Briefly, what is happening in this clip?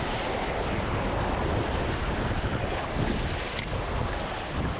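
Steady wind buffeting the microphone over the wash of surf against the jetty rocks.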